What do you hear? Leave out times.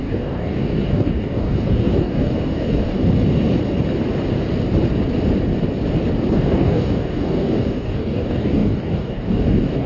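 Wind buffeting the microphone of a bicycle-mounted camera on a fast downhill ride.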